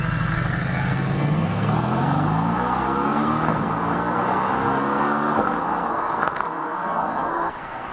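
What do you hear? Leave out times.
Mercedes-AMG GT S twin-turbo V8 accelerating hard along a road. Its engine note climbs in pitch again and again as it pulls through the gears, over a montage of passes that cuts off suddenly a few times.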